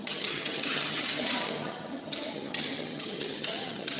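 Hands slapping: several sharp smacks a second over a hiss of crowd noise in a sports hall.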